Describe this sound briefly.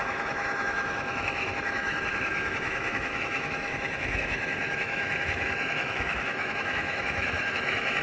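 HO scale model train running along its track, heard from a camera riding on the train: a steady whine from the locomotive's small electric motor and gearing, with irregular low knocks from the wheels on the rails.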